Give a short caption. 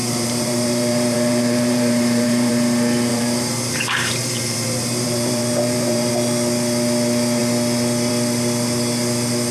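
Electric pottery wheel running with a steady motor hum while wet clay is recentered on it, hands and a sponge swishing against the spinning clay.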